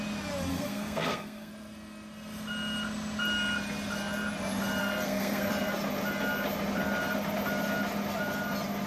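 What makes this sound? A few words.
harvester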